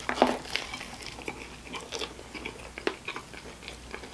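A person chewing a mouthful of chopped cheese sandwich close to the microphone: quiet, irregular wet mouth clicks and smacks.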